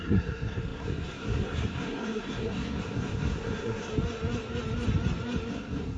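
A motor running steadily: a droning hum with a fainter wavering whine over low rumbling. The hum drops away about five and a half seconds in.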